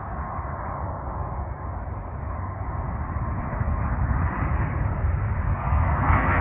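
Airbus A319 jetliner on final approach with its landing gear down, the rumble and rush of its jet engines growing steadily louder as it comes closer, with a thin engine whine coming in near the end.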